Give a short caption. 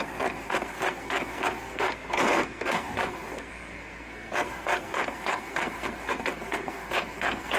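Epson L550 inkjet printer printing.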